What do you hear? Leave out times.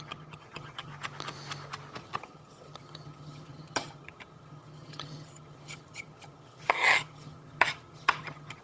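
Chef's knife mincing garlic on a plastic cutting board.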